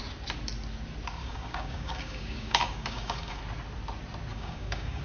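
Plastic toy dishes and bowls being moved and set down on a tabletop: a scatter of light, irregular clicks and taps, with one sharper knock about two and a half seconds in.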